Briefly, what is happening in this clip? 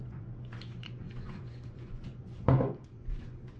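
Light clicks and rustles of kitchen handling.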